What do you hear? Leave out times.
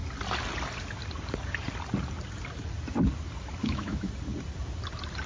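Small boat moving slowly through calm water.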